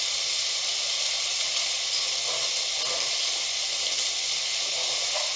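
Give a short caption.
Potatoes, pancetta, onions and mushrooms frying in a pan over a gas flame: a steady, even sizzle.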